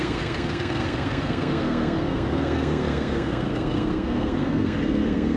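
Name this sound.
dirt bike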